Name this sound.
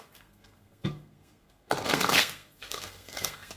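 playing cards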